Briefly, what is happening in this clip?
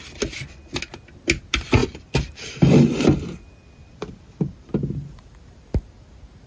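Hollow plastic light-up pumpkin being handled.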